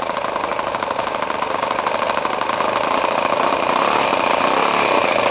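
Radio-controlled P-51 Mustang model's engine running with a fast, steady pulsing as the plane taxis toward the listener, growing steadily louder.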